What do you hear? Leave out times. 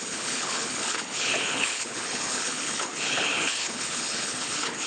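Plasma cutter arc hissing as the torch cuts rows of small holes in stainless steel sheet.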